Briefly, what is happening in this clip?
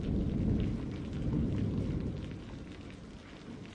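Heavy rain hissing steadily, with thunder rolling in several low rumbling waves that swell and fade.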